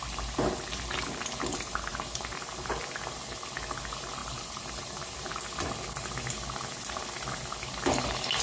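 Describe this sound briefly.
Donut deep-frying in sunflower oil.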